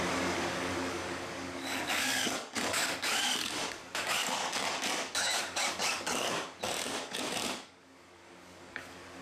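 Cordless drill driving screws into drywall in a run of short bursts, starting about two seconds in and stopping about a second and a half before the end, over a steady background hum.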